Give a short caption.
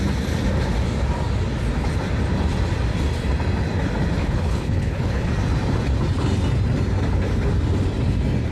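Lake State Railway freight cars rolling past close by: a steady, continuous rumble of steel wheels on rail.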